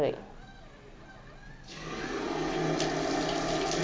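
Water from a scrub-sink tap running onto hands and forearms, starting about two seconds in and building to a steady rush. It is the plain-water rinse that washes the povidone-iodine scrub off after the first round of surgical hand scrubbing.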